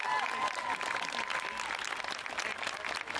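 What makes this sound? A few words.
crowd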